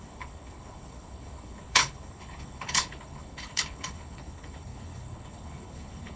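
A few sharp clicks and taps from a bolt and chainsaw casing parts being handled and fitted: one about two seconds in, another at three seconds, and two lighter ones just before four seconds.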